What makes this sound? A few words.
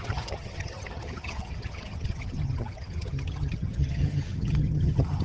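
lake water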